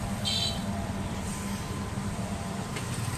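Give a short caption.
Ride in a rickshaw through town traffic: a steady low hum of the vehicle running, with road and street noise.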